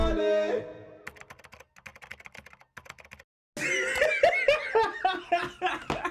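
Rapid computer-keyboard typing, a quick run of key clicks lasting about two seconds, then a person laughing through the last few seconds. The tail of a hip-hop track fades out at the very start.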